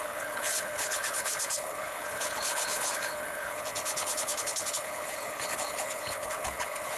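Fine pen tip scratching across paper in short runs of strokes, with paper rubbing under the hand; fairly quiet.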